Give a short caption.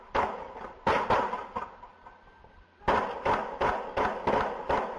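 A rapid series of about a dozen gunshots in two volleys.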